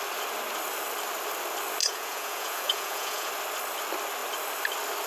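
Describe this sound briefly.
Steady low hiss of room tone with a few small clicks.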